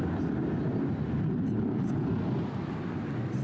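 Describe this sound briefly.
F-35 fighter jet's engine roar.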